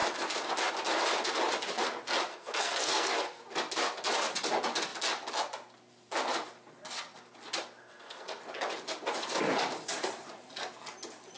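A dog moving about inside a wire crate, with scraping and rattling noises in quick bursts for about six seconds, fewer after, and a sharp knock about nine and a half seconds in.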